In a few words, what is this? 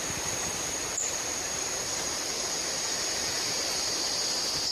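bird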